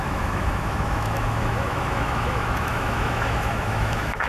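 Steady low rumble of a passenger excursion train approaching at a distance, with a sharp click near the end.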